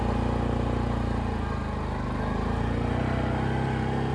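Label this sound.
ATV engine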